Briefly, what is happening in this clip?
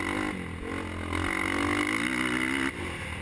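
Suzuki LTR450 sport quad's single-cylinder four-stroke engine ridden hard on a motocross track, its pitch climbing and falling over and over with each burst of throttle and lift-off.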